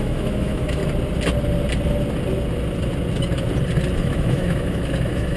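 Case tractor's diesel engine running steadily, heard from inside the cab while pushing a front snow plough along a snowy road, with a few faint clicks.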